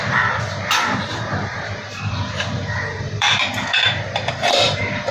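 Sharp clinks and clatters of a steel mixer-grinder jar and bowls being handled on a plate. A quick cluster of knocks comes in the second half.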